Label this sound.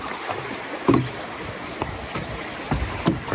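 stream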